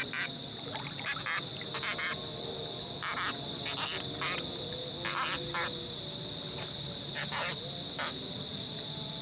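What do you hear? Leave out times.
Night chorus of insects, crickets among them, making a steady high-pitched buzz.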